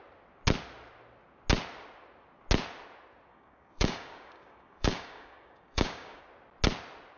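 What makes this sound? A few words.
rifle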